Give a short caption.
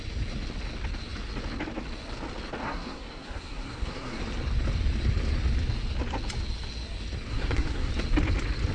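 Mountain bike ridden over a rough dirt singletrack trail.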